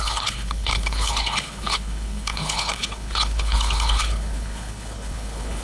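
Rotary telephone dial being turned and running back, several runs of rapid clicks over about four seconds as a number is dialled.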